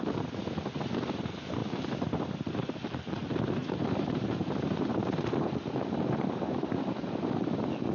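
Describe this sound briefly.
Wind buffeting the microphone on a motorboat under way, with the boat's engine and water running past the hull underneath.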